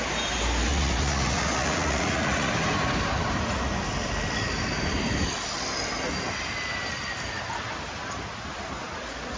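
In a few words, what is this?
truck engine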